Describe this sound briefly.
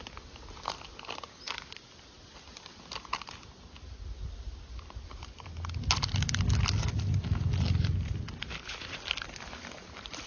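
Close rustling and crackling of dry leaf litter, twigs and clothing in scattered snaps.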